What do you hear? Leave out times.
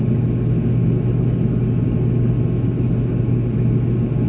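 Reef aquarium equipment running: a steady low electric hum with an even hiss, unchanging throughout.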